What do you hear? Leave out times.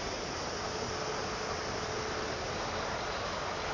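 Boeing 777-200ER's twin jet engines at takeoff thrust as the airliner climbs away: a steady rush of jet noise with a faint steady hum in it.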